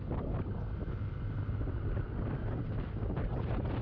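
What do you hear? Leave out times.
Wind noise on the camera's microphone from riding a motorcycle at road speed, a steady low rumble with the motorcycle's running engine mixed in.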